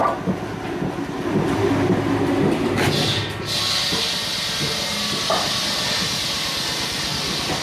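Wood veneer peeling machine running with a steady mechanical rumble and rattle and a few sharp clicks. From about three and a half seconds in, a steady hiss joins it.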